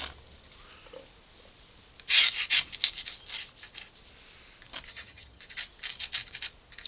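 Ink brush scratching and dabbing on drawing paper: a scatter of short scrapes and taps, loudest in a cluster about two and a half seconds in, then a run of small quick ticks.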